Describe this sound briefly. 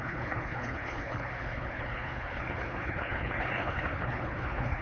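Steady outdoor background rumble and hiss.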